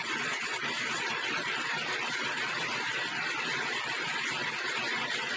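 Aluminium foil duct forming machine running steadily, a constant mechanical noise as foil is wound into spiral flexible duct.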